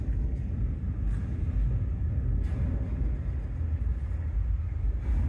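Loud, deep, steady rumbling of a staged earthquake special effect in a subway-station set, with a couple of sharper crashes mixed in.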